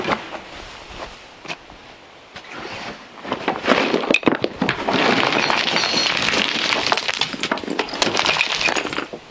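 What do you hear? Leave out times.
A cartload of small stones tipped out of a wooden hand cart, clattering and clinking against each other as they spill onto the ground.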